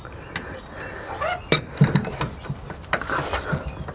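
Light metal clinks and knocks, loudest about two seconds in, as a tool is worked inside a MerCruiser Bravo III gimbal housing to check the alignment of the newly pressed-in gimbal bearing.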